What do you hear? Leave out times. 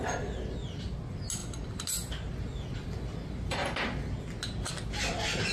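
Mild-steel hinge plates, bolts, nuts and washers clinking and knocking against each other and the metal workbench as the hinge is assembled by hand: a few scattered light clicks.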